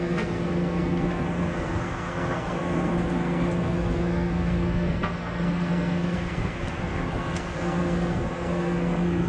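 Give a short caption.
Fishing boat's engine running with a steady low hum, under wind buffeting the camera microphone, with a few faint clicks.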